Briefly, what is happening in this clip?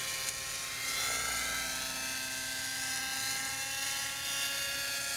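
X-Cell 90 RC model helicopter in flight: its nitro glow engine and rotors make a steady high whine whose pitch rises and falls as it maneuvers.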